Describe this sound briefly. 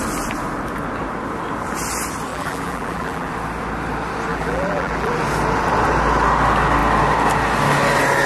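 Road traffic.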